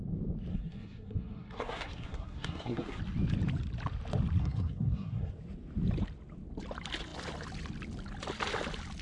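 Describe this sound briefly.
A summer flounder (fluke) being reeled in and landed into a plastic kayak.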